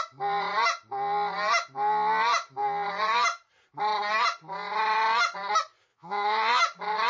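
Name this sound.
goose call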